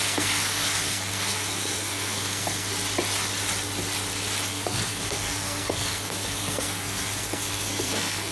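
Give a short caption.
Chopped onion and tomato sizzling in oil in a non-stick wok, stirred with a wooden spatula that scrapes and taps the pan now and then.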